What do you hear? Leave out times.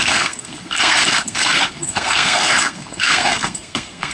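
A few scattered knocks and clunks.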